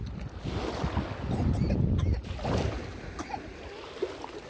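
Wind gusting on the microphone over small waves washing at the water's edge, with the low rumble strongest about two seconds in.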